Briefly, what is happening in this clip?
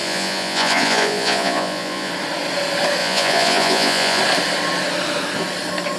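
Komatsu hydraulic excavator running with a steady engine hum as it works its bucket in peat soil.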